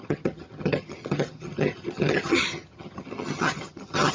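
Scissors cutting open a cardboard shipping box: an irregular run of snips, scrapes and crackles of packing tape and cardboard, loudest in the second half.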